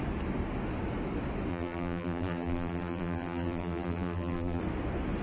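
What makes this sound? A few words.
ship engine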